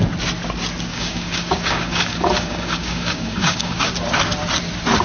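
A fork scraping and scooping the soft flesh out of a grilled acorn squash half, giving an uneven string of light scrapes and clicks.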